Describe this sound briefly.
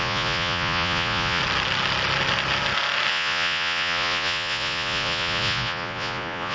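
Vehicle engine running with steady wind and road noise while driving.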